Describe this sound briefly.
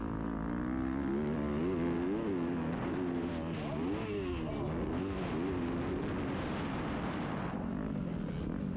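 Motocross bike engine revving hard and easing off over and over as it is ridden round a race track.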